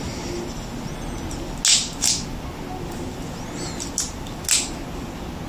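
Four short, sharp clicks of small chrome metal fitting parts being handled and knocked together: two about one and a half seconds in, two more about four seconds in, over near silence.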